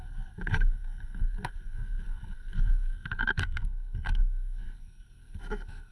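Gloved hands bumping and rubbing against the GoPro in a string of irregular knocks and rustles, over the steady drone of snowmobile engines.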